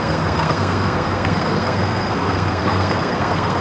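Steady background noise: an even rush with a low hum underneath and a faint high whine, with no distinct events.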